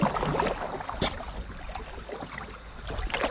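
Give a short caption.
Kayak paddle strokes splashing in calm river water.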